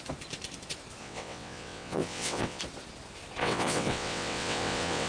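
A few sharp clicks and light knocks as a coiled rubber air hose and its fittings are handled, the loudest about two seconds in and a cluster near four seconds, followed by a faint steady hiss.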